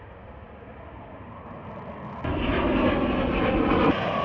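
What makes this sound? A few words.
jet engine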